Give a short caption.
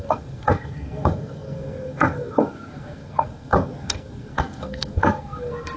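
High-speed-steel knife tip stabbed over and over into a log of water apple wood.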